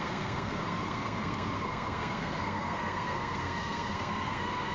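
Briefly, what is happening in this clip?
MTR Tung Chung Line K-Train running between stations, heard from inside the car.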